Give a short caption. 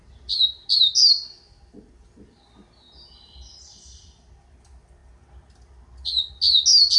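A caged papa-capim (Sporophila seedeater) sings two short, loud phrases of high whistled notes.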